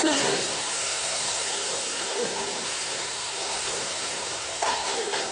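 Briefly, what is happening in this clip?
Steady hiss of a pan cooking over a lit gas burner while it is stirred with chopsticks.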